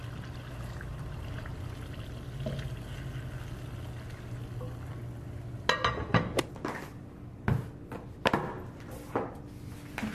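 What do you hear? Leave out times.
A pan of sausage and shrimp in sauce simmering on a gas stove over a steady low hum, with a few knocks of utensils on the pan.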